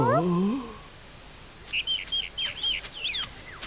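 A short, drawn-out voiced sound with a sliding pitch that trails off within the first second. Then, from about two seconds in, a quick run of about eight short, high chirps like a small bird's.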